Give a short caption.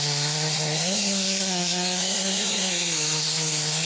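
Stihl MS 500i fuel-injected two-stroke chainsaw cutting into a beech trunk at full throttle, its engine note dipping slightly under load.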